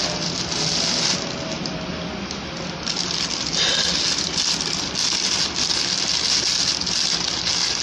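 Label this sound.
plastic bag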